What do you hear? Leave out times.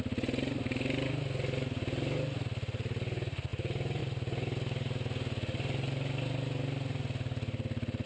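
Honda Rubicon ATV's single-cylinder engine running under load as it drives through mud and water.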